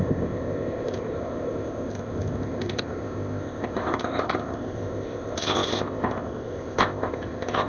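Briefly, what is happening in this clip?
Tractor engine running under load while pulling a PTO-driven Tarımsan 3-metre rotary tiller through dry soil, the tiller blades churning the earth.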